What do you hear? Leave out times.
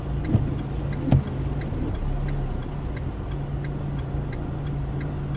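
Dashcam audio from inside a moving car: a steady low engine and road hum with scattered clicks and knocks.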